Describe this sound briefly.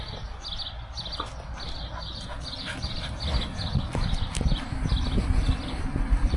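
Footsteps of a person and a dog walking across concrete paving stones.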